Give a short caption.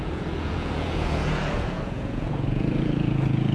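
Passing street traffic.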